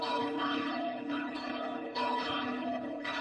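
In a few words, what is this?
bells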